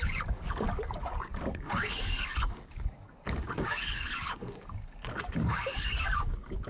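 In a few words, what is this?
fishing reel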